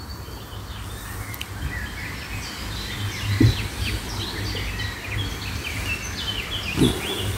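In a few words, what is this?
bird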